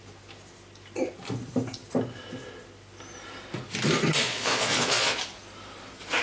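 Raw bacon strips laid into a frying pan with a few soft slaps a little over half a second in, then the plastic bacon packaging crinkling and rustling as it is handled, loudest from about three and a half seconds in.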